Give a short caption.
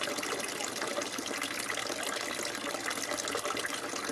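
Garden water fountain running steadily: a stream of water from a bamboo spout pouring into an upright bamboo tube in a stone basin.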